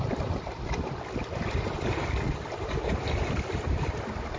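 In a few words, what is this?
wind, waves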